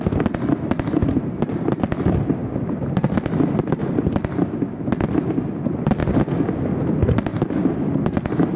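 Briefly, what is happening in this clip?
Aerial fireworks display: shells bursting one after another, with sharp bangs over a continuous low rumble.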